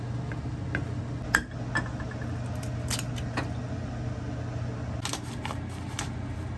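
Kitchen stovetop sounds over a steady low hum: a wooden spatula stirring and knocking in a ceramic pot, with a few sharp taps, then a pepper mill clicking and grinding over an egg in a small frying pan, about five to six seconds in.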